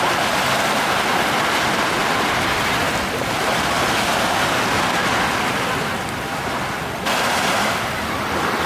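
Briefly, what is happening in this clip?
Sea surf.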